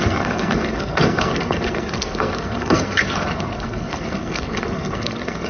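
A mung bean stew simmering and bubbling in a pan as a wooden spatula stirs through it, with a few sharp clicks in the first half.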